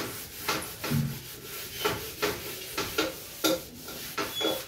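Whiteboard eraser wiping across a whiteboard in short back-and-forth scrubbing strokes, about two or three a second.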